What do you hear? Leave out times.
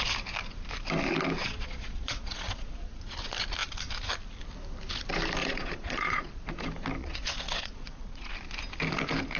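Crisp sandwich cookies snapped and broken by hand over a ceramic plate: irregular cracks and crumbling, with broken pieces clinking and scraping on the plate.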